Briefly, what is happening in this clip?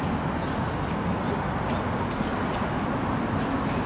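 Outdoor park ambience: a steady low rumble.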